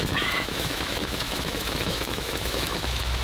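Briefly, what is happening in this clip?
Pan of water at a rolling boil over a wood fire: dense, rain-like bubbling and spitting, with the fire crackling underneath.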